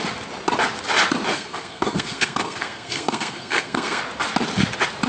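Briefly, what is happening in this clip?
Footsteps on a tennis court.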